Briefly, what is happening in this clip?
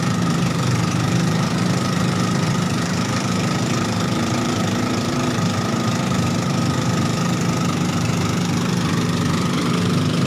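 Boat engine running steadily, a continuous loud drone that holds the same speed throughout.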